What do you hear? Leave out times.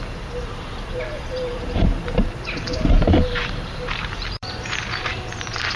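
Outdoor garden ambience: faint bird chirps over a low steady background.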